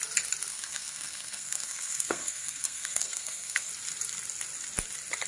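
Minced ginger sizzling in hot oil in a nonstick wok: a steady frying hiss with scattered small pops and crackles, and one sharp click about four and a half seconds in.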